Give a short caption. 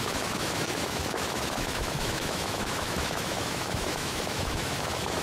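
Steady rain: an even hiss with many separate drops ticking throughout.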